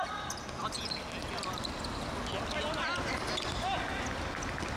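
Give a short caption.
Footballers shouting short calls across the pitch over steady outdoor background noise.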